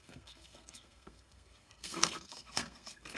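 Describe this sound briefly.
Stiff card strips being handled and slid against each other, with light clicks and rustles as a brass split pin is pushed through the card to make a pivot.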